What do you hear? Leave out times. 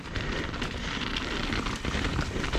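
Mountain bike being ridden over rocky ground: a continuous rush of tyre noise with frequent small knocks and clatters as the bike hits the rocks.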